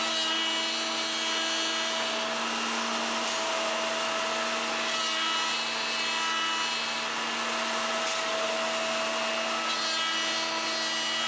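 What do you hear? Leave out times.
Accu-Systems MTH CNC horizontal machining center at work: spindle motors whine steadily while the cutters machine wood for mortise-and-tenon joints.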